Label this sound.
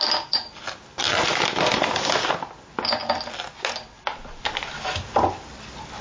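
pouring water, wrapper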